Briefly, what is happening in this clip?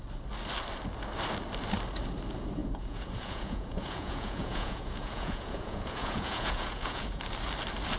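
Tornado winds and driving rain battering a vehicle, heard from inside through the dashcam: a steady heavy rush of wind buffeting the microphone.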